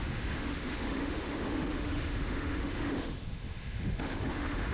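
Mountain bike rolling fast down a dirt jump line: the tyres rumble steadily over the dirt while wind buffets the microphone.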